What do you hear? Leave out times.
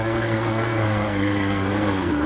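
KTM dirt bike engine being ridden hard, revving up and dropping back again and again as the throttle is opened and shut through the gears.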